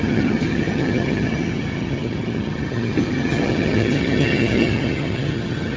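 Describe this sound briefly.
PKP Intercity passenger coaches rolling past at the platform: a steady rumble of wheels on rail with knocks over the rail joints.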